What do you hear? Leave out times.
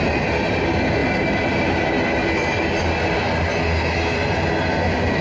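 Empty flatcars of a long freight train rolling past: a steady rumble and rattle of steel wheels on rail. Thin, steady, high-pitched wheel squeal runs over it.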